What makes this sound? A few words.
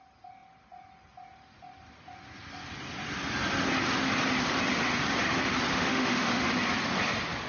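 train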